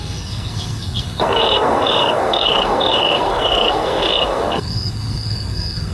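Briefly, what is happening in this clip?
Night ambience of crickets chirping in a steady pulsing rhythm over a low hum.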